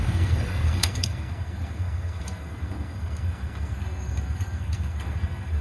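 Steady low rumble of a commercial ramen kitchen around a noodle boiler at a rolling boil, with a few light metal clicks, the clearest a pair about half a second in, as steel tongs stir noodles in the mesh noodle baskets.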